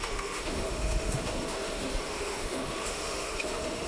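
Elegoo Neptune 4 Pro 3D printer humming steadily as its motors move the print head to the next bed-leveling point, with a faint steady whine starting about half a second in.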